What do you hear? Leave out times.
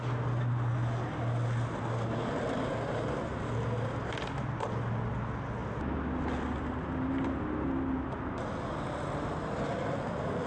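Skateboard wheels rolling on pavement, with a handful of sharp clacks of the board popping and landing.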